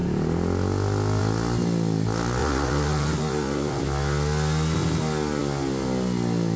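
Honda PCX 160 scooter's single-cylinder engine running loud through an aftermarket slip-on exhaust, revved up and eased off several times so the pitch climbs and drops repeatedly. The exhaust is built to stay mellow at low revs and get loud and raspy higher up.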